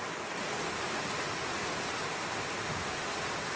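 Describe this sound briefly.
Whitewater rushing and churning as the river pours over a small dam, a loud steady rush.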